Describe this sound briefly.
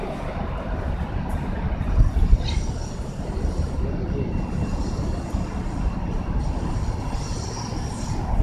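Wind buffeting the phone's microphone, a rough, heavy low rumble.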